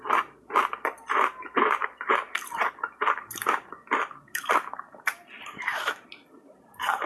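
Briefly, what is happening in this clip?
Crunching and chewing of a block of reshaped ice coated in matcha tea powder, bitten off in big bites and crushed between the teeth.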